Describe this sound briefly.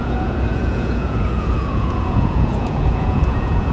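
Steady low city rumble of traffic and ambient noise.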